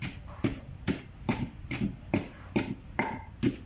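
Wooden pestle pounding into a heavy stone mortar, crushing a herb and spice paste (kroeung). The strokes come in a steady rhythm of about two and a half a second, each a sharp, dull knock.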